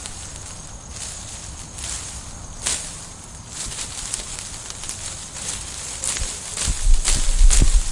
Rustling Bushes
Bushes, Rustling